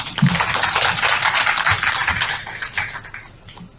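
Audience applause, a dense patter of hand claps that thins out and dies away about three and a half seconds in.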